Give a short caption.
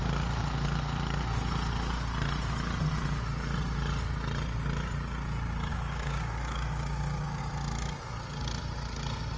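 Small engine of a two-wheel walking tractor running steadily under way while it tows a spreader over tilled soil.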